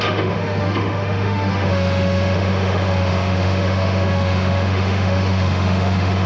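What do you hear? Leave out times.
Caterpillar tracked excavator's diesel engine running steadily under load as it digs and loads soil, with a higher whine coming and going as the arm works and a few sharp knocks.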